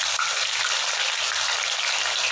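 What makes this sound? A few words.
frying onions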